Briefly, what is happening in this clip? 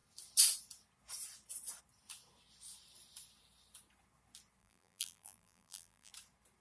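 A person chewing a strawberry close to the microphone: a string of short, sharp mouth clicks and smacks.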